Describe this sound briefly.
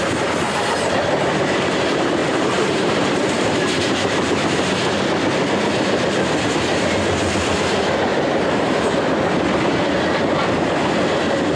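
Covered hopper cars of a long freight train rolling past close by: a loud, steady rumble of steel wheels on rail with the repeated clickety-clack of wheels passing over rail joints.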